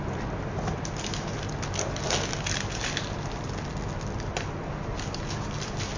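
Plastic piping bag crinkling and crackling as it is squeezed to pipe cream, in two spells of quick small crackles: one from about half a second in and one around four and a half seconds in.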